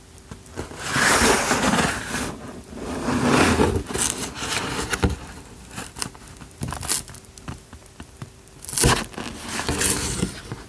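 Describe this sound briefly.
Cat clawing and biting at the torn edge of a cardboard box: irregular scraping, crinkling and tearing of cardboard in bouts, with a few sharp knocks.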